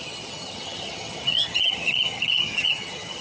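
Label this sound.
bird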